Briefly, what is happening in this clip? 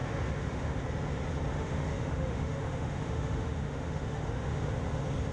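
Passenger ferry KM. Barcelona IIIA under way at about 18 knots: its engines give a steady, deep drone, with the rush of its wake along the hull.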